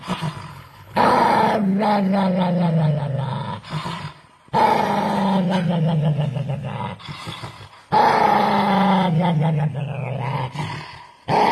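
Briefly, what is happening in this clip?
A small dog growling in five long, drawn-out growls in a row.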